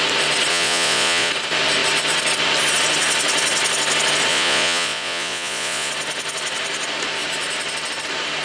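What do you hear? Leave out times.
Bandi electric nail drill with a gel-removal bit grinding gel off a nail extension.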